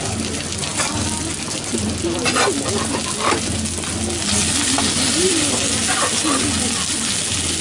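Okonomiyaki sizzling on a flat iron teppan griddle, with metal spatulas scraping and tapping on the griddle surface, a couple of sharp taps around two and a half and three and a half seconds in. The sizzle grows louder about four and a half seconds in.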